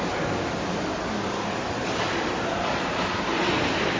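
Steady background noise of a large factory hall.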